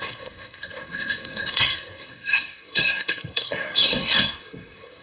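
A table knife cutting small air-fried pizzas on a plate: irregular scraping, with sharp clinks of the blade on the plate about one and a half, two and a half and three and a half seconds in.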